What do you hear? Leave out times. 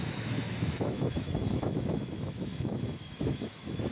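Heavy rain pouring down in a dense, steady rush, with a thin steady high tone running through it.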